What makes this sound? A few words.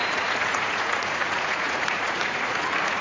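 crowd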